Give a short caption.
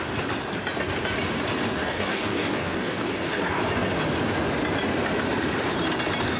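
Loaded freight train's boxcars rolling past at close range: a steady rumble of steel wheels on rail with clickety-clack over the joints.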